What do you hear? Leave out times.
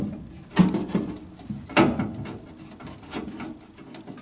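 Hand tool working the single sheet-metal screw that holds a gas furnace's flame sensor, loosening it: irregular metal clicks and scrapes against the burner assembly.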